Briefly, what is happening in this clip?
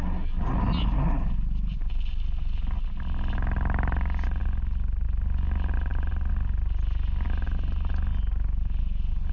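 Steady wind rumble buffeting the microphone on a small boat in open, choppy water.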